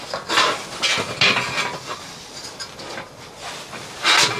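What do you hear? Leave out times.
Cookware and utensils being handled: scattered clinks and knocks.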